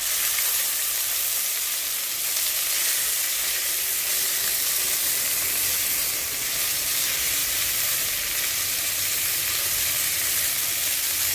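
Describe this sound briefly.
Chicken pieces sizzling steadily as they sear in an enameled cast-iron pot.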